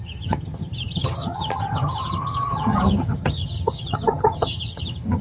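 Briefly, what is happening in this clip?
A flock of Rhode Island Red chickens calling and clucking.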